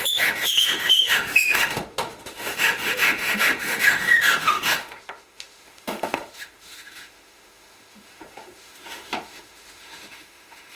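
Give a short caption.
Handsaw cutting reclaimed pine clamped in a bench vise.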